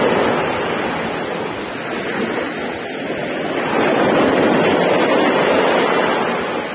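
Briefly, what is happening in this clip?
Sea waves breaking and washing up a sandy beach.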